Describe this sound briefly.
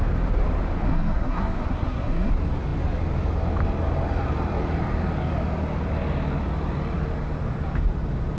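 Roadside traffic: a motor vehicle goes by.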